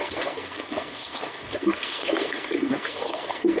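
A carabao pulling a wooden sled through knee-deep mud, with uneven squelching and splashing from its hooves and the sled.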